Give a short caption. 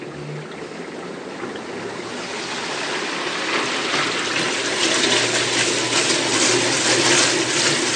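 Waveforce 14 kg top-loading washing machine agitating a load of jeans in soapy water on its jeans program.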